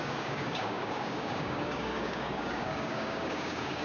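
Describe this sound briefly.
Bowling alley din.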